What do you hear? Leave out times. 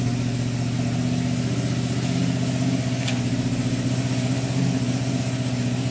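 2022 Yamaha R1's crossplane inline-four idling steadily through an M4 exhaust mid-pipe and the stock muffler, with the catalytic converter box removed.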